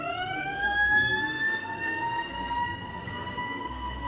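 A sustained pitched tone, rich in overtones, that glides upward right at the start and then holds steady at the higher pitch.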